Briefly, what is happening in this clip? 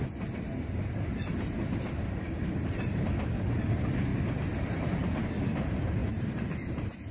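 Cars of a long mixed freight train rolling past close by: a steady rumble and clatter of steel wheels on the rails, with high-pitched wheel squeal on and off.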